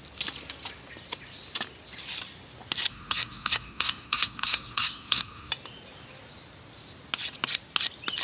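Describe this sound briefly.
Machete chopping and splitting wood into kindling.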